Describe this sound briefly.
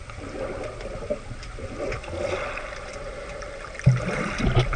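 Water heard through a camera held at and just under the surface while snorkelling: muffled sloshing and gurgling.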